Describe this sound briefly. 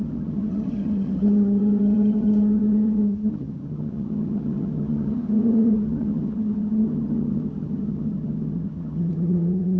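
Porsche Cayman GT4's flat-six with an open exhaust at full throttle on track, heard from inside the car: the engine note climbs steadily and drops sharply at each gear change, over and over, with rougher stretches between the climbs.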